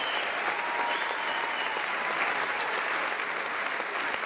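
A large crowd applauding steadily, sustained clapping of many hands at the end of a speech.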